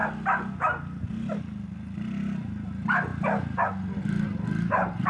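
A dog barking in three quick runs: four barks, then three, then two. Under them runs the steady drone of a Coolster 110 ATV's small single-cylinder four-stroke engine, shifting a little in pitch.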